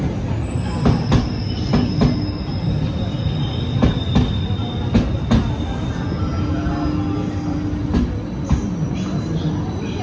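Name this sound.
train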